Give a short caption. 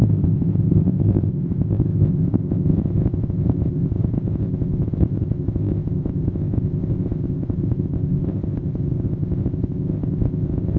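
Boeing 777-300 jet engines at takeoff thrust, heard inside the cabin as a steady, loud, low rumble mixed with airflow noise, through the takeoff roll, lift-off and initial climb.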